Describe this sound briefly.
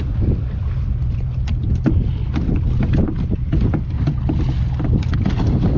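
A boat engine running steadily, with wind buffeting the microphone. Scattered sharp knocks and slaps come from a handline being hauled in and a fish being pulled over the side.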